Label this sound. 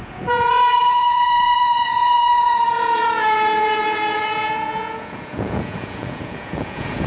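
train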